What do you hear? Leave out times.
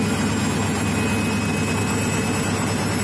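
Indesit front-loading washing machine in its spin cycle with an unbalanced load.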